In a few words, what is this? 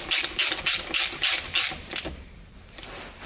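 ratchet wrench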